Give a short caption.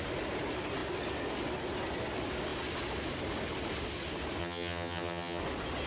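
Boxcars and tank cars of a Norfolk Southern manifest freight train rolling past close by: steel wheels running on the rails in a loud, steady rumble.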